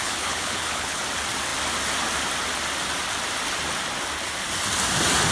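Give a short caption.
Small waves washing up a shallow sandy beach.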